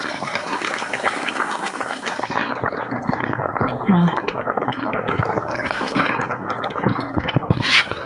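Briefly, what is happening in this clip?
Chicken curry bubbling at a boil in a wok over a wood fire: a steady bubbling broken by many small irregular pops.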